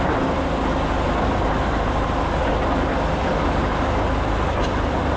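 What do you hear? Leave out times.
Engine of a TU6P narrow-gauge diesel locomotive running steadily.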